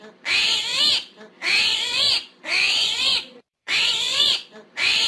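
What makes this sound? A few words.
fox, armadillo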